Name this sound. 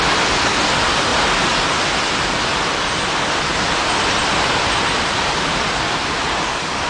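waterfall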